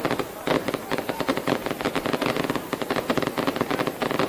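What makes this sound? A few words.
firecrackers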